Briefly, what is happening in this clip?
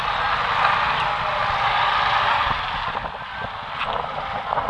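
Busy street traffic.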